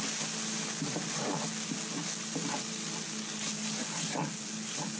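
Onions, grated garlic, ginger and turmeric sizzling in oil in a large pan while a wooden spoon stirs and scrapes through them. The sound cuts off suddenly near the end.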